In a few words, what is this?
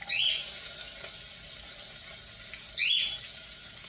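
frying pan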